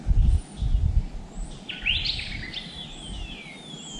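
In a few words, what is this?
bird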